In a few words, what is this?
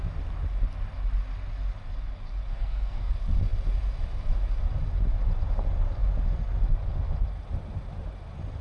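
car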